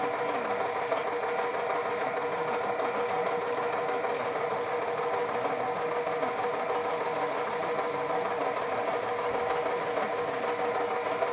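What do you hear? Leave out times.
Electric motor and rotating mesh drum of a small rotary trommel sieve running steadily while sifting compost, a constant machine hum with a held whine.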